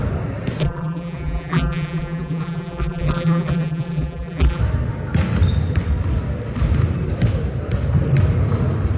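Volleyballs being hit and bouncing on a hardwood gym floor: a string of sharp slaps and thuds in a large echoing gym, the loudest just before halfway, with a few short high sneaker squeaks.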